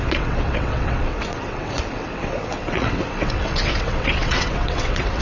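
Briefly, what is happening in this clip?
Close-miked eating sounds as raw wumi shoots, smut-infected with a soft white core, are bitten and chewed, with scattered crisp clicks.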